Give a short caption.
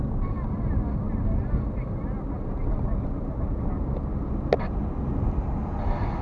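Steady low rumble of a car driving at road speed, heard from inside the cabin: tyre and engine noise.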